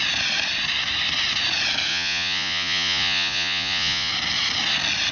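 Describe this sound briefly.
Steady, loud hiss of Class A foam solution jetting from the 1/2-inch nozzle of a portable Merlin foam system's 3/4-inch discharge hose, its tone wavering slowly up and down as the stream is swept.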